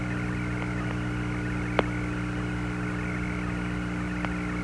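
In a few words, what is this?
radio static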